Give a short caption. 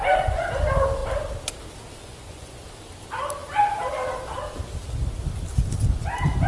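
A pack of beagles baying as they run a rabbit's scent trail, several dogs giving overlapping, drawn-out howling bays.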